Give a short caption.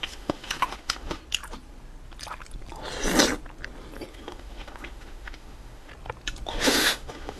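Close-miked mukbang eating.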